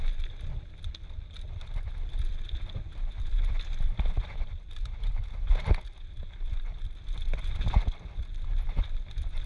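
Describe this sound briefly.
Mountain bike descending a rough dirt trail at speed: wind buffeting the camera microphone.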